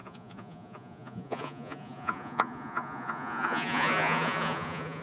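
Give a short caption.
Inside the cabin of a Chevy Tahoe creeping along at low speed, pushing a stalled pickup.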